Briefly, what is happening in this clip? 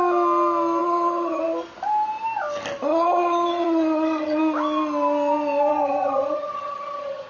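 Tricolour Pembroke Welsh corgi howling: a short falling first note.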